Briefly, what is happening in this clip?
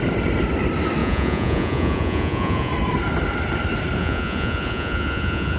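New York City subway train running on elevated track.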